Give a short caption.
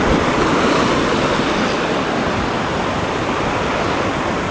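Sea waves breaking and washing over shore rocks, with wind buffeting the microphone.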